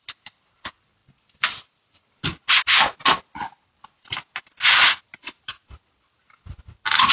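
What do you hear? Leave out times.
A metal ice belt roofing panel scraping and rustling as it is slid up under asphalt shingles and fitted at the eave. Irregular scrapes.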